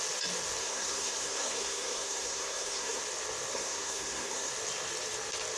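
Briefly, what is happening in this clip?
Onion and ground-spice masala sizzling in hot oil while a metal ladle stirs it in an aluminium pot, scraping and clinking against the metal.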